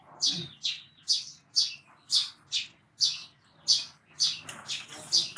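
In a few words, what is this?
monkey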